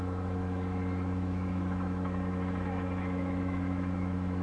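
Whistle of the cruise ship MSC Bellissima giving one long, low, steady blast.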